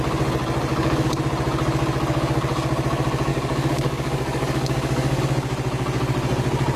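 Suzuki motorcycle engine idling steadily. The builders claim it runs on hydrogen gas from a water bubbler piped into the carburettor.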